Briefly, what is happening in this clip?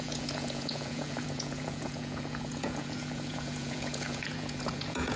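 Panko-breaded mac-and-cheese blocks deep-frying in hot oil in a stainless steel pot: continuous bubbling and fine crackling.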